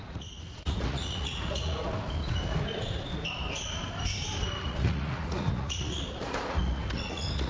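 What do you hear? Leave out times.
Football play in a squash court: the ball thudding off the floor and walls and feet pounding the wooden floor, echoing in the hall.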